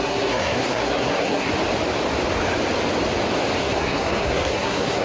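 Steady rush of flowing river water, an even noise with no breaks.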